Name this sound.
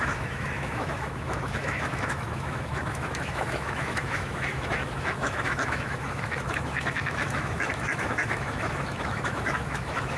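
duck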